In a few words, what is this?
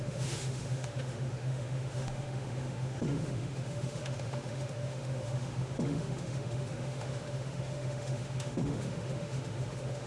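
meat mixer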